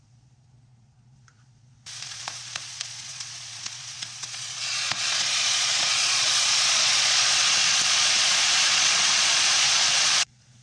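Food frying in a hot wok for shrimp fried rice: crackling and popping start suddenly about two seconds in, then swell about five seconds in into a loud, steady sizzle that cuts off suddenly near the end.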